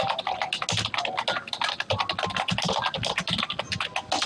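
Typing on a computer keyboard: a quick, irregular run of key clicks that starts just after the beginning and stops shortly before the end.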